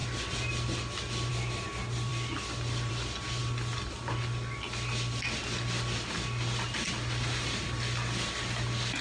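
Soft handling sounds from a plate of steamed clams and blue crab: scattered clicks of shells, and a paper towel rubbed over the hands near the end. Under it a low hum pulses a little faster than once a second.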